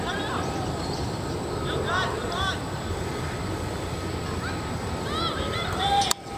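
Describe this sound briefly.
Steady roar of a twin-engine jet airliner flying past at altitude, swelling and easing slowly.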